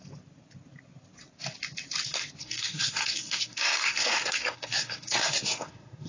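A plastic hockey card pack wrapper being crinkled and torn open by hand, a run of dense crackling from about one and a half seconds in until about six seconds.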